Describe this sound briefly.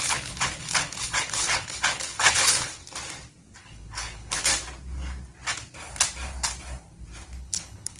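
Kitten scratching and raking granular litter in a plastic litter box to cover its droppings.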